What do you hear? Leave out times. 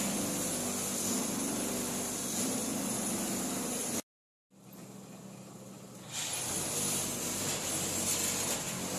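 Brick-plant machinery running steadily: a hum with several steady tones from the motor-driven clay conveyor belt.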